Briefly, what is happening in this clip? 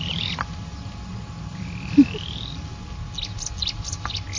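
An animal calling.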